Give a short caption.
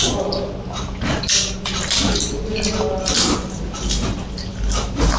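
Close-miked eating: wet chewing and lip smacks as chicken curry and rice are eaten by hand, in short irregular clicks, over a faint steady hum.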